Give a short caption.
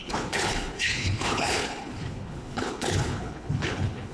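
A squash rally: the ball cracks off rackets and the court walls at irregular intervals, with rubber shoes squeaking on the wooden court floor as the players move.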